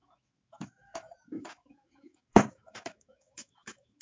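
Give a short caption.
Faux pearl beads clicking and knocking against one another as the beaded bag is handled and its fishing line is threaded and tied. The clicks come scattered and uneven.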